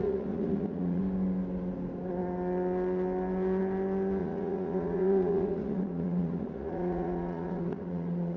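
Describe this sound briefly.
Honda CBR600RR inline-four engine through a Leo Vince aftermarket exhaust, heard on board while riding at steady mid revs.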